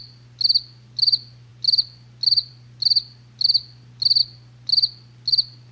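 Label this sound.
cricket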